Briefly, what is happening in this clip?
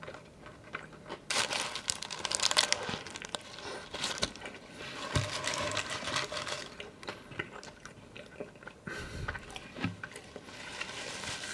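Paper burrito wrapper crinkling as the burrito is handled, in several bursts.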